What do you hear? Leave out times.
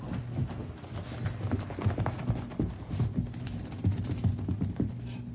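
A small freshly bathed dog's paws thudding and scrabbling on carpet in quick, irregular knocks as she tears around in a post-bath frenzy, over a steady low hum.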